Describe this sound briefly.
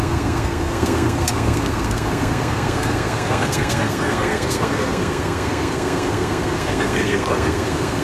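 Steady road and engine drone heard from inside a car cruising at freeway speed, low and even throughout.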